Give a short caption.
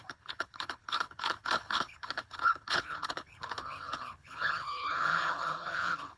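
Domestic geese honking in a run of repeated calls.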